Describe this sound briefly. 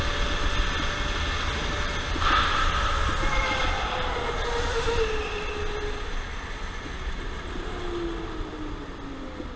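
Electric go-kart motor whining as the kart laps.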